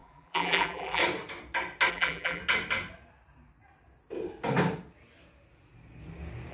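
A run of sharp knocks and bumps in a small room, then a single heavier knock nearly four and a half seconds in.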